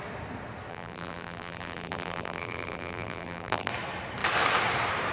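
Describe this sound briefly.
Ice hockey game ambience in a rink with a background crowd murmur.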